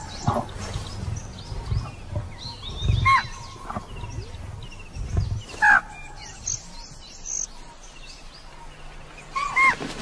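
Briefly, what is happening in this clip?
Birds calling repeatedly in wild woodland.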